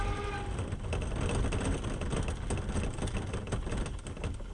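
Soapbox gravity racer rolling off the tarmac onto grass, its wheels rumbling and its body rattling over the bumps. The rumble slowly eases as the cart loses speed.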